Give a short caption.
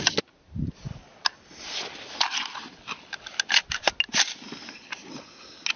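Suppressed FN15 rifle in .300 Blackout, fitted with a Gemtech ONE suppressor, firing 220-grain subsonic rounds.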